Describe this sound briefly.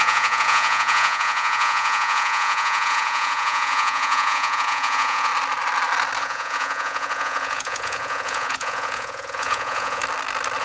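Motor-driven LEGO table-saw blade whirring as it cuts through paperboard.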